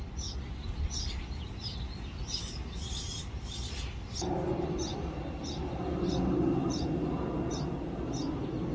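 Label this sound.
bird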